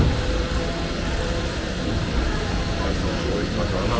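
Pedestrian street ambience: a steady low hum of motor vehicles, with faint voices of passers-by.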